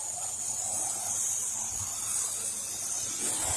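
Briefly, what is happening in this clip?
Pressure-washer gun spraying water through a twin-nozzle holder onto vinyl house siding: a loud, steady hiss.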